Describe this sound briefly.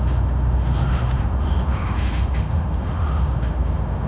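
Metal spoon scooping orange agar jelly from a glass cup.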